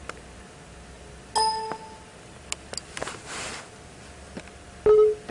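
Two short ringing dings, the second the louder, with a few sharp clicks and a brief hiss between them, over a steady low hum.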